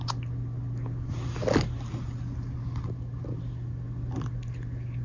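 A calico cat licking a person's hand: a run of small wet clicks and rasps from its tongue, with one louder one about one and a half seconds in, over a steady low hum.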